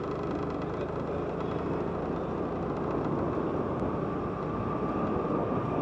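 Motorcycle engine running at low speed, steady, with road and wind noise, heard from on board the moving bike.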